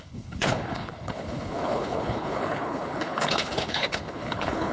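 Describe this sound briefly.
Skateboards rolling over tarmac with a steady wheel rumble, broken by many sharp clacks and knocks of boards hitting the ground, ramp and edges as tricks are popped and landed.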